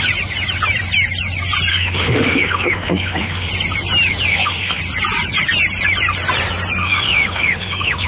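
A flock of young white broiler chickens peeping continuously in short, falling chirps, with a few soft low knocks about two seconds in.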